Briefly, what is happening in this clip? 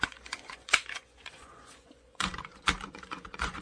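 Hard plastic parts of a Shogun Megazord toy clicking and knocking as its arm pieces are handled and fitted onto the body.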